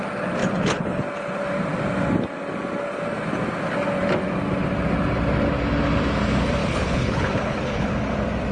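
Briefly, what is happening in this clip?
Diesel engines of a Caterpillar tracked excavator and a loaded dump truck running under load, with dirt being dumped and scattered knocks.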